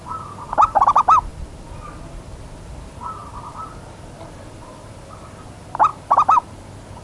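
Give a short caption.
Zebra dove (perkutut) cooing.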